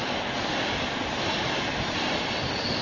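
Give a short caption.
A Class 390 Pendolino electric train passes through the station at speed: a loud, steady rush of wheel and air noise.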